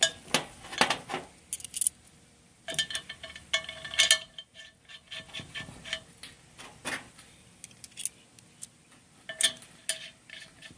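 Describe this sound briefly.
Steel fittings and a hand tool clinking and clicking against a Ford 6.0L diesel's cast-iron high-pressure oil rail as nipple cups are seated and tightened.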